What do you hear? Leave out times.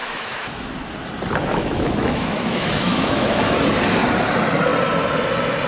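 Outdoor wind noise on the microphone.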